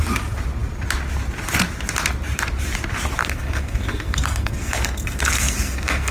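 Sheets of dotted pattern paper rustling and crinkling as they are folded and smoothed by hand, with many short crackles and a few longer rustles.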